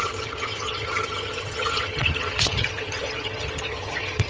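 Soy-sauce pickling brine poured from a stainless steel bowl over onions in a glass jar: a faint trickle, with a few light clicks.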